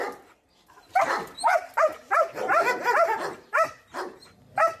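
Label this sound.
dog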